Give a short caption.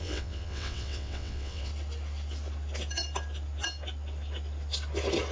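Eating sounds: a metal spoon clinking against a glass soup bowl.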